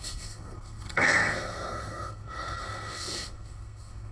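A man breathing close to the microphone: one long breath starting about a second in, over a low steady hum.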